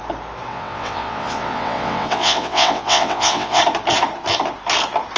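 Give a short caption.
Hand tools and metal parts knocking and clicking as an old ignition coil is unbolted and a new one fitted.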